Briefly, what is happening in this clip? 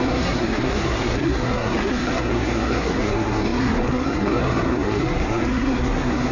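Yamaha WR450F supermoto's single-cylinder four-stroke engine running at a steady cruising speed, its pitch holding with only slight wavering.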